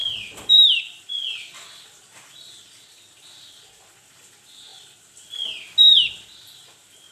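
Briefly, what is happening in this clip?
Javan grey-throated white-eye calling.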